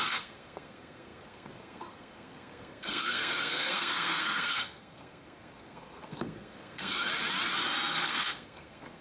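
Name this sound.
power drill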